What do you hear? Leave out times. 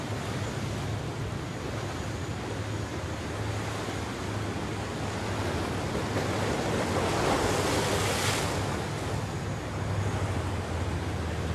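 Viking 80 Convertible sportfishing yacht running at speed through waves: rushing water and spray from the hull, wind on the microphone and a low engine rumble.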